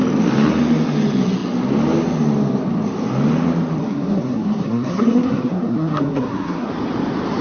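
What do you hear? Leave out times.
Off-road vehicle engine running on a trail, its pitch rising and falling over and over as the throttle is worked.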